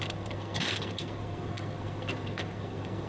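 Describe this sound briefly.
Metallic clicks and clinks with two bursts of rustling, from a steel ammo can being handled right beside the microphone, over a steady low hum. No shots are fired.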